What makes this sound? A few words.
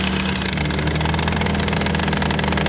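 demolition hammer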